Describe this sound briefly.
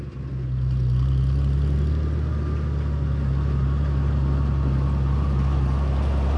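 Small tractor with a front-end loader.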